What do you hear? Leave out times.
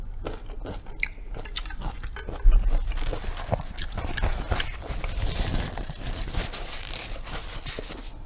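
Close-miked mouth sounds of a person chewing food, with crunches and small wet clicks throughout.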